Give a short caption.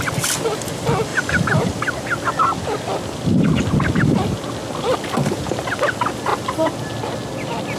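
A flock of 11-week-old chickens peeping and clucking in many short calls.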